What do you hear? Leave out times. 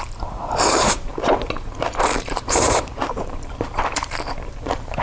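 Close-up eating sounds: hot instant noodles with water spinach being slurped and chewed.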